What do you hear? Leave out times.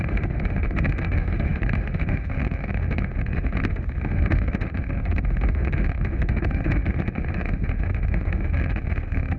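Power Wheels ride-on toy car driving steadily across asphalt: a constant whine from its motors and gearbox over the rumble of its wheels on the pavement.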